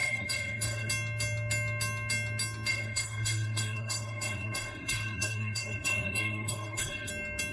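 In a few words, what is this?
crossing bell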